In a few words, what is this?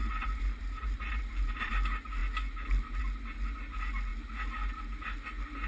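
SUV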